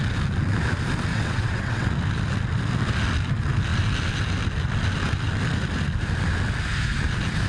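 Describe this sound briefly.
Freefall wind rushing hard over a skydiver's helmet-camera microphone, a steady loud roar of noise.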